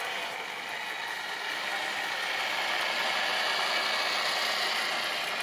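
OO gauge model train running past: the locomotive's electric motor whirring and the wagon wheels rattling along the track, growing louder as the train of tank wagons passes close, loudest about three and a half to four and a half seconds in.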